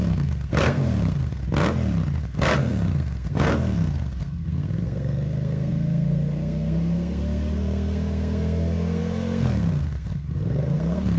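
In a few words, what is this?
motorcycle exhaust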